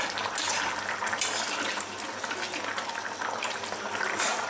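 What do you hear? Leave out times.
Metal spatula stirring a simmering chicken and potato curry in a metal kadai, with occasional sharp scrapes and clinks against the pan over a steady bubbling sizzle.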